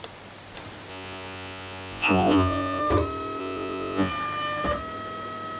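Tevo Michelangelo 3D printer's stepper motors whining faintly as the printer auto-homes its axes. Steady tones shift pitch several times as one axis after another moves. They start about two seconds in, after two faint clicks.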